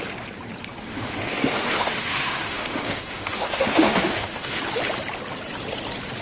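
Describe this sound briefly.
Shallow water lapping and splashing over a pebble shore.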